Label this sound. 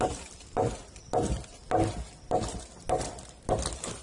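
wood chopping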